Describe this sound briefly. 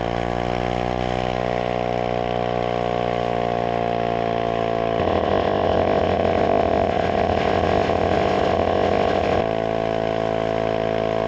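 Honda GX160 single-cylinder four-stroke engine on a minibike, heard from on board.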